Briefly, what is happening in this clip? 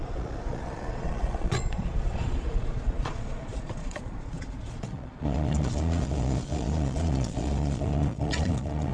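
A few sharp clinks of a plate and cutlery handled in a stainless steel sink.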